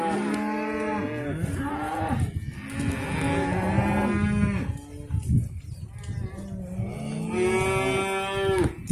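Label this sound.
cattle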